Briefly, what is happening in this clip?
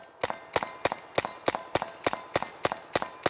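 AR-pattern 7.62x39 rifle fed from an AK magazine, fired rapidly in semi-auto.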